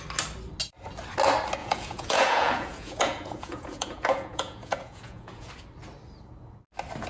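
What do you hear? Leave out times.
Scattered clicks and knocks of parts being handled on an electric scooter's metal frame and battery compartment.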